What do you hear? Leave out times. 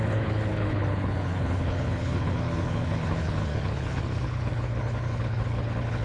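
Snowmobile engine running steadily at low speed, heard close up from the rider's seat.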